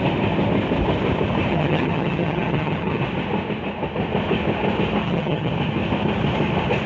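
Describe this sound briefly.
Steady running noise of a moving Indian Railways passenger train heard from an open coach doorway: the wheels rolling over the rails.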